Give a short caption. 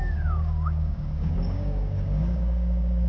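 Locust skid-steer loader's engine running loud inside its cab while the bucket works a load of manure, the engine pitch dropping and rising a couple of times.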